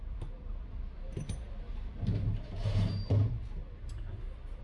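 Handling noises from phone repair work on a bench: scattered light clicks and rustling, with a louder spell of handling about two seconds in that ends in a sharp knock, over a steady low hum.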